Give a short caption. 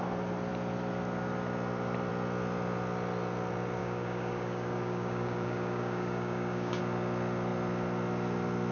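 Turin Capriccio espresso machine's pump running steadily through a shot pull: an even mains-pitched hum.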